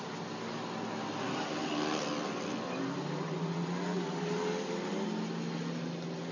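An engine running steadily, its pitch stepping up about three seconds in and settling lower again near the end.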